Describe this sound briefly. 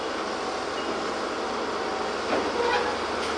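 Earthmoving machinery working: an excavator, a tractor and dump trucks run steadily, with scattered metallic clanks and an intermittent high squeal.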